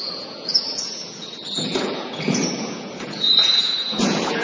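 Basketball shoes squeaking on a hardwood gym floor in several short, high squeaks, among a few dull thumps.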